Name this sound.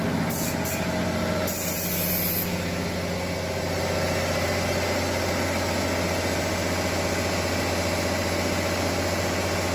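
diesel train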